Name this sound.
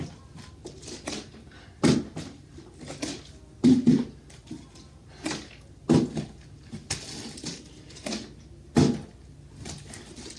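plastic bottle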